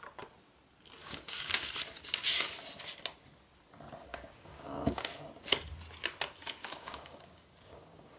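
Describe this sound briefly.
A large pleated sheet of origami paper rustling and crinkling under the hands as it is smoothed flat and folded, in irregular bursts with a few short pauses.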